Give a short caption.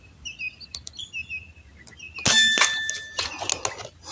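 Birds chirping in short, high, repeated notes.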